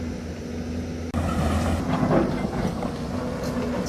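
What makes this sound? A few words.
excavator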